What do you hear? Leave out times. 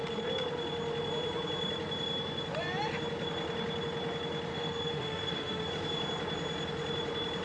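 A small boat's inboard engine running steadily at low speed, with a fast even pulse and a constant hum, and a thin steady whine above it.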